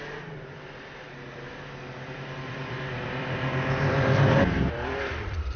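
Snowmobile engines running as the machines ride toward the microphone through deep snow, growing steadily louder for about five seconds. Then a sudden cut to a quieter, lower engine rumble.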